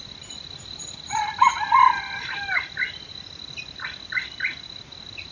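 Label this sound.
rooster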